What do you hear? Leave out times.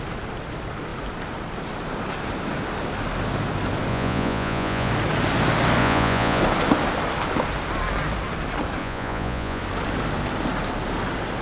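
Four-wheel-drive trucks fording a shallow river, engines running under the rush and splash of water, with wind buffeting the microphone.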